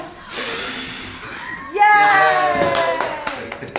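People blowing out small birthday-style candles: a breathy rush of air lasting just over a second, then a drawn-out voiced cheer whose pitch slides down, with a few claps near the end.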